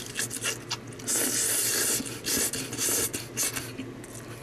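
Close-up eating sounds: chewing and slurping a mouthful of rice noodles and crisp salad leaves, with chopsticks scraping and clicking in a plastic lunchbox tray. A few short hissing bursts come through the middle, among scattered clicks.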